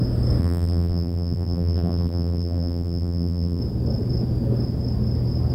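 Night crickets trilling: a steady, high-pitched, finely pulsing chirr that does not let up, over a low steady hum.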